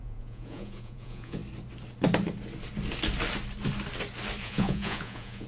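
Product packaging being torn open and crinkled by hand: rustling and tearing with sharp crackles, heaviest from about two seconds in until shortly before the end.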